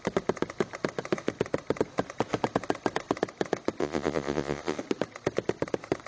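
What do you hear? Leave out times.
Nerf Rival Prometheus electric flywheel blaster firing its full 200-round load on full auto.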